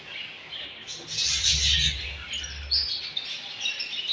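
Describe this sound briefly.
A flock of budgerigars chattering and chirping together in a dense warble of many overlapping calls.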